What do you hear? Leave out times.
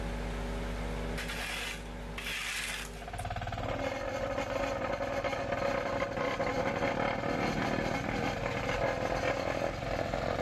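Steel shovels scraping and spreading hot asphalt around a manhole frame, over a steady engine hum.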